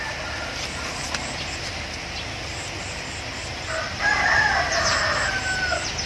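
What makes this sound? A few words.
rooster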